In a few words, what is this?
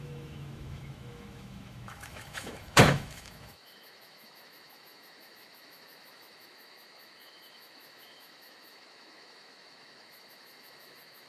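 crickets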